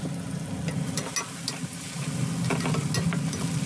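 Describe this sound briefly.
Chopped garlic and onion sizzling in oil in a nonstick wok while a wooden spatula stirs them.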